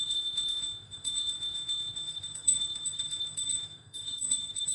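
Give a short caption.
Small worship bell rung rapidly and continuously.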